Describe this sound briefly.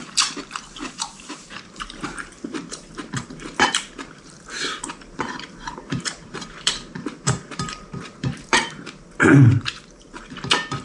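Close chewing and mouth sounds of a man eating by hand, with small clicks and taps of fingers and food on a plate.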